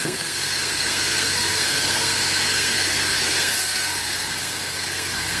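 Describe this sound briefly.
Homemade band sawmill running steadily: a loud, even machine hum with a constant hiss over it.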